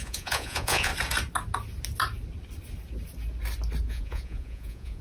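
A few faint, light clicks and taps of small painting supplies being handled, a gesso pot and a brush, mostly in the first half, the sharpest about one and a half seconds in.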